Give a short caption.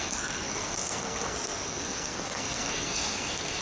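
Outdoor garden ambience.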